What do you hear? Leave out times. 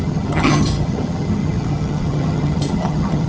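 Steady low hum of commercial kitchen equipment, with scattered light clicks and knocks.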